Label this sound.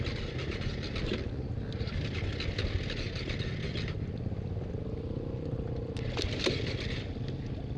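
motorcycle engine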